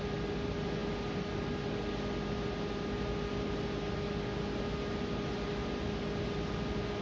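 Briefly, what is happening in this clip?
Steady machine hum: a constant mid-pitched tone with fainter steady tones around it, over an even hiss, unchanging throughout.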